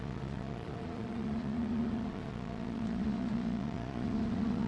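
A steady low mechanical hum, with a few faint ticks.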